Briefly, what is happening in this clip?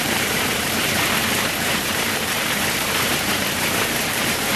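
Ilyushin Il-14's Shvetsov ASh-82T radial piston engine running steadily on the ground during an engine run-up, its propeller turning, with an even drone and no change in pitch.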